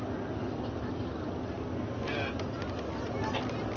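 Race car engines running steadily, with voices in the background.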